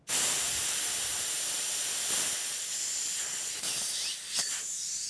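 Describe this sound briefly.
Ralston Quick-Test connection self-venting a pressurised line of about 2,000 psi as its hose fitting is unscrewed without venting first.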